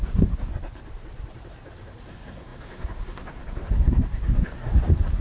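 Rough collie panting close to the microphone in quick breaths, fading for a second or so in the middle and picking up again.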